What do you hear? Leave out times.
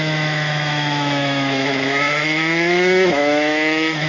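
Aprilia RS125's single-cylinder two-stroke engine, fitted with a 144cc HTM Racing kit, revving hard under acceleration.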